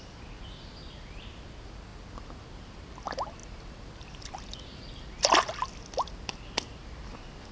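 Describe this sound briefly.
Water splashing beside a kayak as a caught fish is let go.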